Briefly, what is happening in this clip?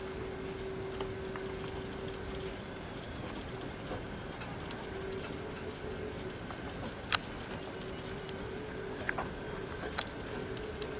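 Opossums feeding from a bowl of raw minced meat: a steady run of small, wet clicks and smacks of chewing and licking over a light hiss.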